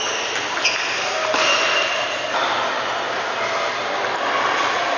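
Table tennis balls clicking off tables and bats, a few sharp pings each with a brief high ring, over a murmur of voices.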